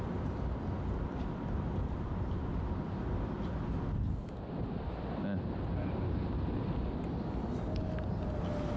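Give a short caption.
City street ambience: a steady wash of traffic noise.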